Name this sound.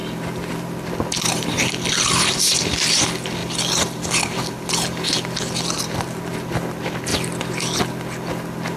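ice chewing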